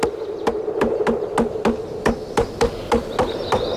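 Several sledgehammers striking in turn in a steady rhythm of about three blows a second, a team driving a tent stake.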